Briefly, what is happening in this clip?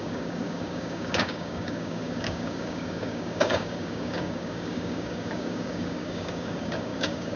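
JCB backhoe loader's diesel engine running steadily under load as the backhoe digs, with a handful of sharp knocks as the bucket and arm work.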